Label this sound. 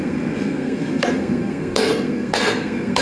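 hammer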